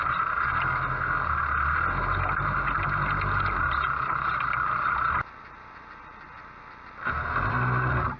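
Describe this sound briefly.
Steady rushing and lapping of choppy lake water close to the camera as a radio-controlled model sailboat moves through it, with small clicks of splashes.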